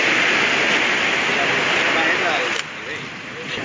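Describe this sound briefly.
Sea waves washing onto a beach with wind, as a steady hiss of surf that jumps in level at a few points.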